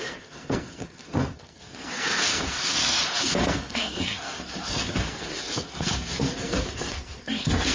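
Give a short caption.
Plastic wrapping and cardboard packaging rustling and crinkling, with clicks, knocks and scrapes as foam packing and a mini oven's plastic-wrapped baking tray are handled in a cardboard box.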